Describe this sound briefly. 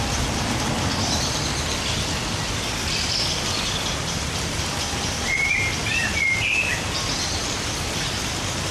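Light rain falling steadily through trees.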